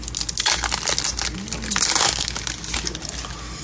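Foil booster-pack wrapper crinkling and tearing as it is pulled open by hand, in a string of irregular crackles.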